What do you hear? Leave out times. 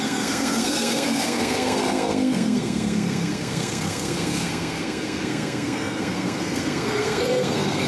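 Busy street traffic.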